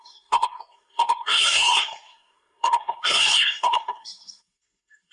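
Bird-trapping lure recording of greater coucal (bìm bịp) calls: short clipped notes repeated every second or so, broken by longer harsh calls that rise in pitch, two in the middle and another starting near the end.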